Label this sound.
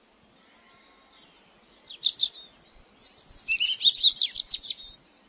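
songbird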